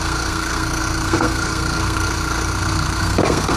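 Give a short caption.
Steady machine hum with several fixed tones. Over it come a few sharp knocks of tools and parts set down on a wooden table.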